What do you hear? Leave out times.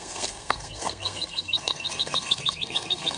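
A songbird singing.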